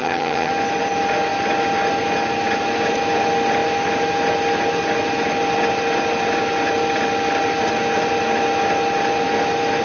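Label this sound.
lathe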